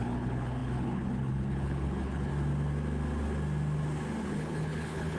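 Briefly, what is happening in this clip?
A train running with a steady low hum.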